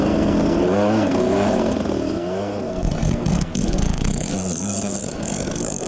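Two-stroke Husqvarna TE150 dirt bike engine revving up and down at low throttle and sounding rough and burbly, the sign of running rich through the first quarter throttle because of a deformed jet block gasket in its Mikuni TMX 38 carburettor. Several sharp knocks a little past two and a half seconds in.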